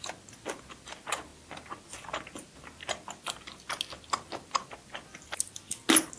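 Close-up eating sounds of seafood: rapid, irregular sharp clicks and crackles, several a second, with one louder crack near the end.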